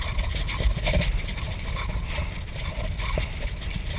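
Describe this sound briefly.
Bicycle riding along a road at night: wind rushing over the handlebar-mounted microphone and the rumble of the tyres, with a steady rattle of the bike and a few sharper knocks from bumps.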